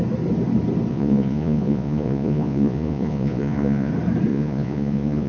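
Aquarium air stones bubbling steadily, a continuous low bubbling wash.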